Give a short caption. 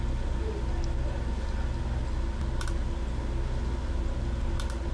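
A few faint, scattered clicks from working a computer's mouse and keyboard.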